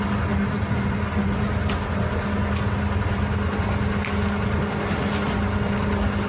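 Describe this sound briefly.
Skip loader lorry's diesel engine running steadily with a strong low hum while its arms tip the skip.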